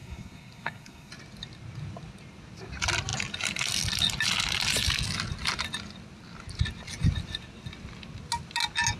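Kitchen knife scraping and clicking against a ceramic tile while cutting up a small fish: a dense scrape about three seconds in lasting a couple of seconds, then a few sharp clicks of the blade on the tile near the end.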